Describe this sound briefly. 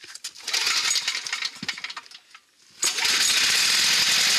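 Briggs & Stratton 10 HP OHV engine of a Troy-Bilt 5550-watt portable generator being pull-started on choke.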